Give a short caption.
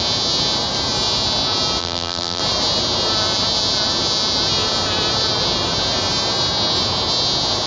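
Mason bees buzzing at each other: a continuous high-pitched insect buzz that holds steady, wavering a little in strength.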